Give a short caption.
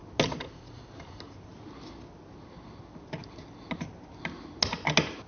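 Handling noises from taking apart a wall-mounted stainless steel can filler: irregular clicks, knocks and metal scraping as its cover and fittings are worked loose.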